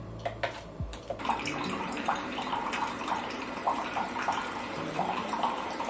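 Ninja single-serve pod coffee maker brewing into a mug: a few clicks, then from about a second and a half in a steady stream of hot water pouring and gurgling into the cup.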